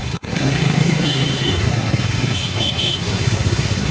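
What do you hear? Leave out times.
Motorcycle engine running steadily on the move through town traffic.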